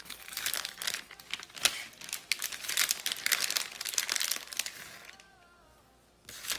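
Crinkling, rustling handling noise from hands-on food preparation, in two stretches with a pause of about a second near the end.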